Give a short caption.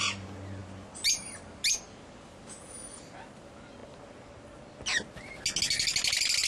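Birds chirping and calling, with repeated short high calls and several fast buzzy trills.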